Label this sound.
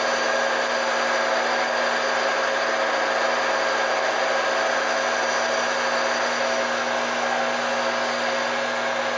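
lathe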